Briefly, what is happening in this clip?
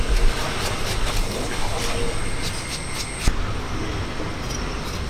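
A knife slicing through onions held in the hand.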